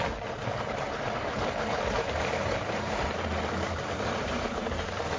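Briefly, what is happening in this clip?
Countertop blender running steadily at high speed, puréeing toasted guajillo chiles, garlic and vegetable oil into a liquid adobo.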